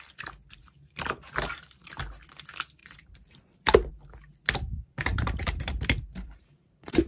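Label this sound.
slime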